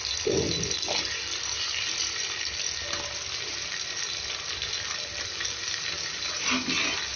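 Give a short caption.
Hot oil sizzling steadily in a metal pan as chopped onions fry with cumin seeds, garlic and green chillies.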